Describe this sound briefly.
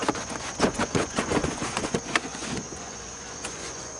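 Large cardboard box being handled and opened.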